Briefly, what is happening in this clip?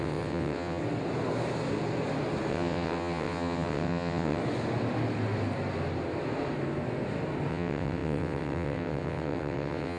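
Dirt late model race cars' V8 engines running hard as the pack laps the dirt oval, a loud steady drone whose pitch wavers as cars pass.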